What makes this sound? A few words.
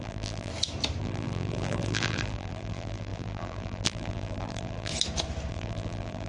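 desoldering pump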